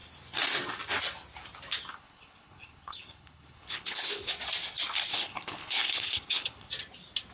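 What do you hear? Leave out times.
Steel tape measure being pulled out, laid along a metal frame and let snap back, giving a string of sharp clicks, rattles and short whirring bursts at irregular intervals.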